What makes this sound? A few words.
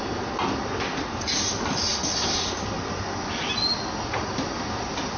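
gas torch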